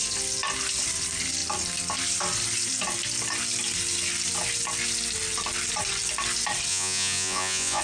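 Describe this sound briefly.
Cumin seeds sizzling in hot oil in a stainless steel kadai, with a steady hiss, while a metal spoon stirs them, clicking and scraping against the pan many times. This is the tempering stage, with the cumin frying until it turns brown.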